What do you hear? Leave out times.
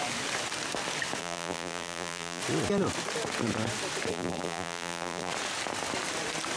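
Steady rain falling on forest foliage.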